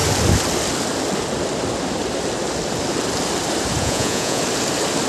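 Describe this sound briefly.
Steady rush of river water tumbling over rocks in rapids.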